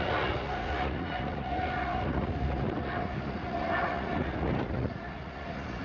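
Boeing 777-300ER jet engines at climb thrust as the airliner climbs out overhead: a loud, steady rushing rumble with a thin whine that fades in and out.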